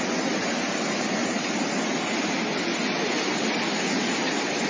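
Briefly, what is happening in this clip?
A river in flood, its fast, turbulent muddy water rushing with a steady, even noise.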